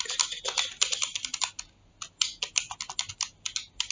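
Keypad keys tapped rapidly as figures are entered into a sum. There are two quick runs of key clicks with a brief pause between them at about two seconds.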